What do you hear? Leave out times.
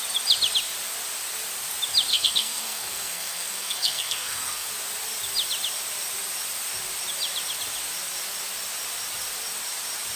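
Birds chirping over a steady high insect drone in forest.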